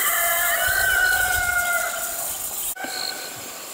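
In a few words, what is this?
rooster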